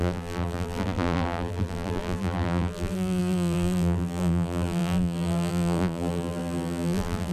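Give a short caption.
Camera drone's propellers humming steadily, the pitch dipping and wavering several times as it manoeuvres, with wind rushing over the microphone.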